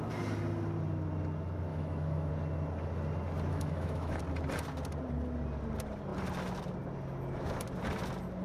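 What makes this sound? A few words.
bus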